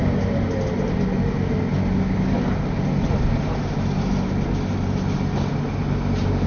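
On board a Mitsubishi Crystal Mover C810 rubber-tyred people mover pulling away from a station: a steady low running hum and rumble. A pair of thin tones, typical of its Mitsubishi IGBT-VVVF traction inverter, glide down and fade out about half a second in.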